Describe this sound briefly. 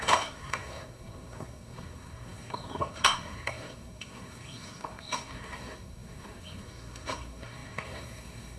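Brake master cylinder being bench bled by pushing its piston with a screwdriver.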